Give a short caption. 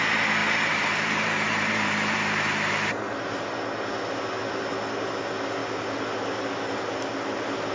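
Dyson Ball Animal 2 upright vacuum cleaner running on carpet with its brush bar engaged: a steady motor whine.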